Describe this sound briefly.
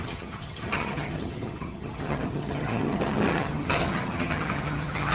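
Shuffling footsteps and rustling bags as several people walk out of a room, with a few sharp knocks.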